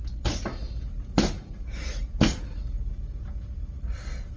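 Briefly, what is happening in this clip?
Six sharp taps at uneven intervals, over a low steady hum.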